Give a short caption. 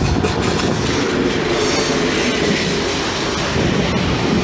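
ICE train passing close by, its wheels rumbling and clattering over the rails.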